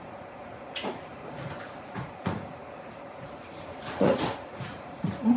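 Handling sounds of hot-glue crafting on a tabletop: scattered light taps and rustles as a hot glue gun and burlap leaves are worked onto a wreath form, with one sharper knock most of the way through, likely the glue gun or wreath set against the table.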